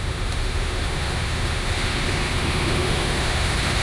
全家便利商店鹿港鹿鼎店, Lukang Township - Outside the store
Outside the store, Road corner, Traffic sound, rain
Binaural recordings, Sony PCM D100+ Soundman OKM II
Lukang Township, 彰22鄉道2號, 19 June 2018